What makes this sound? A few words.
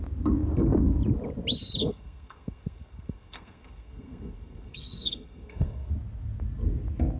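canary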